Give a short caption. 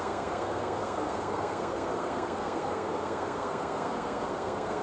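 A river rushing past in a steady, even flow.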